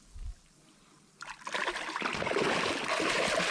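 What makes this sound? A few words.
fish splashing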